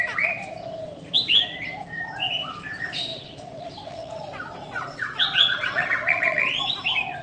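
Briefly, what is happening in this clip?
Caged laughingthrushes (khướu) singing and calling together, a dense, unbroken run of varied whistles and chattering phrases over repeated lower notes. A female is among them, kept to set males singing.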